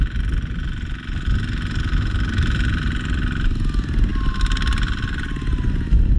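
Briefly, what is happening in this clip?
Single-cylinder Kubota ZT155 diesel engine of a two-wheel walking tractor running with a fast, even clatter.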